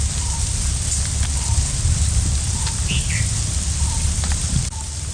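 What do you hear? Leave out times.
Forest ambience: a steady high hiss.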